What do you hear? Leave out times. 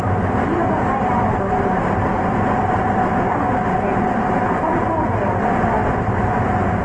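Sapporo Municipal Subway 9000-series train with Hitachi IGBT traction equipment, running at steady speed underground on its rubber tyres. The running noise is loud and even, with one constant tone held throughout and no speed change.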